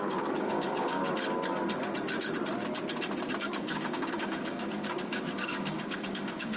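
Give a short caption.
Hand-cranked coil winder spinning as copper magnet wire is wound onto the formers of a pump motor's stator coils, a rapid, irregular clicking rattle.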